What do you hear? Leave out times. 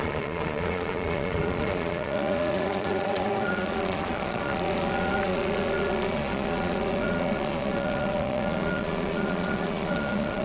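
Boat travel lift's engine running steadily with a hum and held whine while it drives with a sailboat in its slings.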